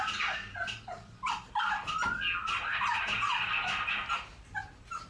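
A puppy whining and yipping: high-pitched whines broken by short, sharp yelps, with a longer whine through the middle.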